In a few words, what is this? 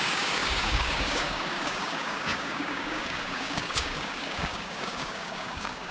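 stream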